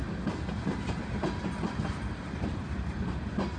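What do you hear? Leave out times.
Freight train cars rolling slowly through a grade crossing: a steady rumble of wheels on rail.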